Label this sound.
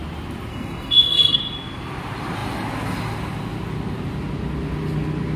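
vehicle engine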